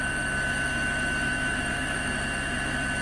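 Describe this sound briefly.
Steady mechanical drone with a constant high whine and a fast low flutter underneath, heard from aboard a helicopter in flight.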